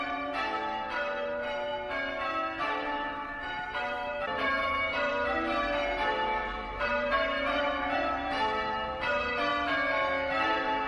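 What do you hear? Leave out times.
Church bells change ringing: a steady, unbroken run of strikes, the bells sounding one after another in shifting order.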